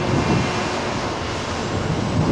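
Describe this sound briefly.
Diesel engines of heavy earthmoving and road-building machinery running under work.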